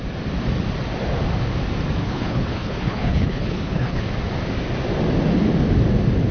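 Wind buffeting the microphone over a steady rush of water pouring from a dam's outlet pipe; it grows a little louder about five seconds in.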